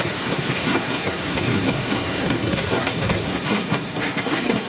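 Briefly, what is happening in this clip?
A train running, its wheels clacking over rail joints.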